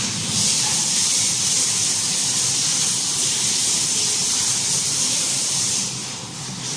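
Steady high-pitched hiss that dips briefly near the end, with a single sharp click just before the end.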